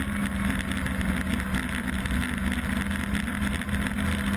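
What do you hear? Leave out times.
Yamaha Apex snowmobile's four-stroke four-cylinder engine running steadily at trail cruising speed, heard from the rider's seat. The engine note holds nearly level, rising a little a couple of times.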